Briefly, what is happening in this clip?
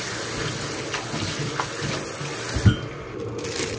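Kitchen tap running into a steel sink onto napa cabbage leaves in a colander as they are rinsed by hand.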